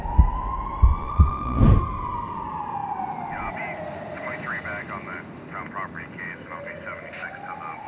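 Police siren wailing in a slow rise and fall: it peaks about two seconds in, sinks away, and starts to rise again near the end. A few heavy thumps come in the first two seconds, and a woman's tearful voice runs under the siren from about halfway.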